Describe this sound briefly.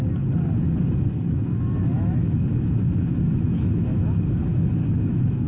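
Steady, loud cabin noise of a jet airliner climbing after take-off: a deep, even rumble of engines and airflow. Faint voices come through it.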